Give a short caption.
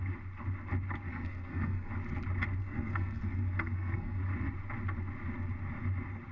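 Water rushing and slapping along the hull of an MC scow under sail, with wind noise on the microphone and frequent short knocks and splashes.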